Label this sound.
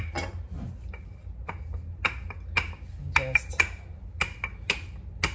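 rolling pin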